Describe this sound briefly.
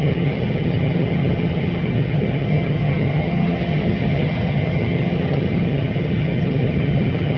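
Large tractor's diesel engine running steadily as it pulls a dirt pan, heard from inside the cab with a strong low drone.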